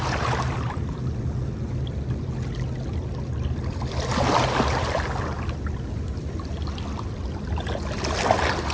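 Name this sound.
water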